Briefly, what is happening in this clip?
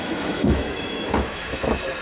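Two short knocks.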